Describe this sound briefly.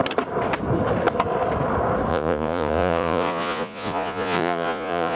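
Skateboard wheels rolling on concrete: a steady rumble, broken by scattered clicks and knocks from the board.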